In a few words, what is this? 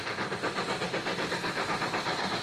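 steam locomotive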